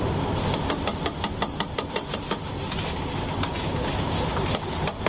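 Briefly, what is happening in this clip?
Steady kitchen noise.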